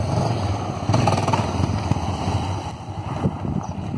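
Motorcycle engine running under throttle as the bike is held in a wheelie, getting louder about a second in.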